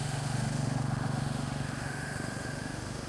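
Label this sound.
vehicle engine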